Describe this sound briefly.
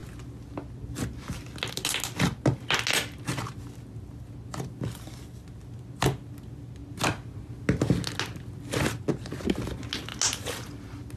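Thick clay slime being squeezed, stretched and pressed by hand, giving irregular sizzly crackles and small pops.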